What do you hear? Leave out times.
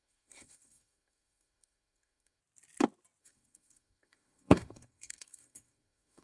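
Irregular knocks and thumps, with light rattling between them, as a freshly landed rock bass is handled in a canoe.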